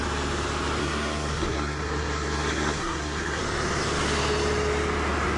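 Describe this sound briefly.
Excavator's diesel engine running at a steady speed.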